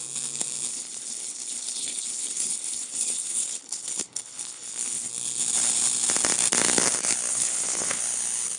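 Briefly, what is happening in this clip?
Electric bug zapper at work: a high, hissing crackle that swells and fades several times as insects hit the charged grid, with a few sharp snaps, over a faint steady electrical hum.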